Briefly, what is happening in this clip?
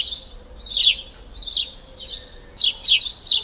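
Small birds chirping.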